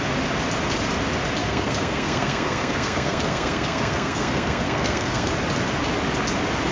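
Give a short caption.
Steady thunderstorm downpour: an even hiss of rain with scattered sharper drop ticks.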